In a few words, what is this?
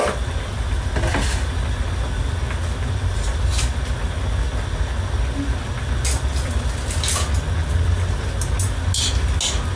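kitchen utensils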